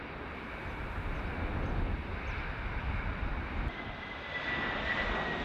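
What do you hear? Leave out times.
Jet airliner's engines heard on landing approach, a steady noise with a thin whine that slowly falls in pitch late on, over gusty wind rumble on the microphone.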